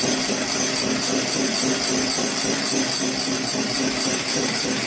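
Electric hand whisk running steadily, beating egg whites in a mixing bowl toward stiff peaks.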